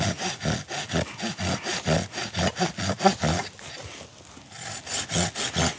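Silky Gomboy folding saw cutting a fine V-notch into a wooden stick with short strokes, about three a second, pausing for about a second partway through before sawing on.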